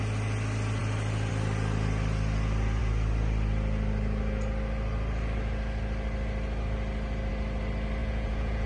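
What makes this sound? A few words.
car engine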